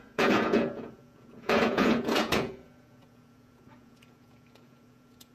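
A man coughing: one cough about half a second in, then a short run of several coughs between one and a half and two and a half seconds in. After that only a faint steady hum remains.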